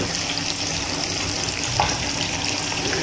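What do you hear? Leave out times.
Masala-coated fish pieces frying in hot oil in an iron kadai: a steady sizzle with a few small pops. The fish is nearly done.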